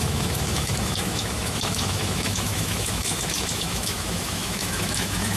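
Wood fire crackling in a stone hearth: split firewood burning, with sharp pops scattered irregularly over a steady low hiss.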